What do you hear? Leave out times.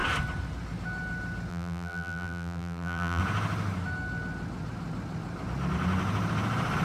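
A dashboard warning chime pings repeatedly.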